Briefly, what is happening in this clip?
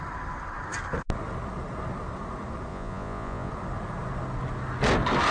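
Car road and engine noise picked up by a dashcam while driving at motorway speed, with a few short knocks.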